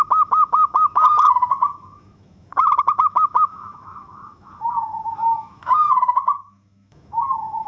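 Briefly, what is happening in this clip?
Local zebra dove (perkutut) singing loudly: repeated phrases of rapid, rolling staccato cooing notes, some long runs and some short groups of coos, with brief pauses between phrases.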